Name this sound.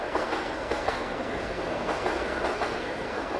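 train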